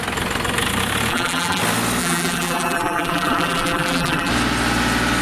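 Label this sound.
tractor engine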